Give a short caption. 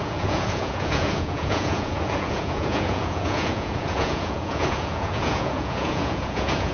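Train running across a steel truss bridge, heard from an open coach doorway: a loud, steady rumble and rattle of wheels on the rails.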